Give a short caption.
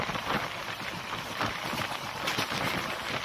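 Passenger train running at speed, heard from on board: a steady rush and rattle of wheels, track and wind, full of small clicks.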